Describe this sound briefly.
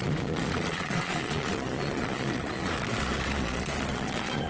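Rustling and crinkling of a woven sack being wrapped and tied around a tree trunk.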